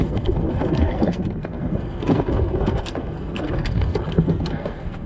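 Water splashing and slapping irregularly against a Wanderer sailing dinghy's hull as it sails through choppy water, with wind buffeting the microphone.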